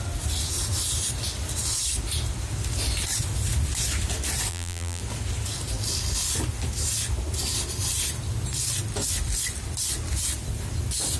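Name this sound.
rooster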